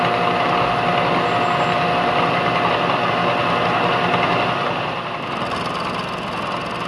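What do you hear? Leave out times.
Milling machine running.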